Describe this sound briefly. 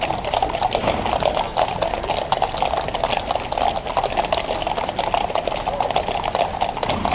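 Shod hooves of several cavalry horses clip-clopping on the road, a steady stream of overlapping clicks.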